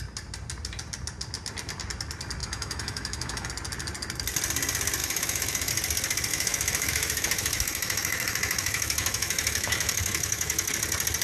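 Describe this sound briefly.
SRAM i-Motion 3 three-speed internal gear hub clicking as the rear wheel spins.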